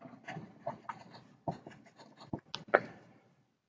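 Felt-tip marker writing on paper: a faint run of short, irregular scratching strokes as letters are drawn, the sharpest stroke about three seconds in, then the writing stops just before the end.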